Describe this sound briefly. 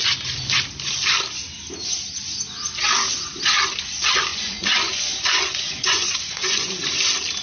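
Hand-milking a cow.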